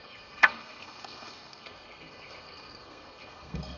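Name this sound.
footsteps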